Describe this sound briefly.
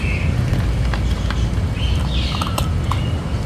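A puppy eating duck bones from a bowl, with scattered clicks and crunches of chewing. Birds chirp faintly over a steady low hum.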